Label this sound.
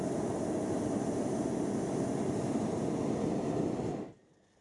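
balloon burner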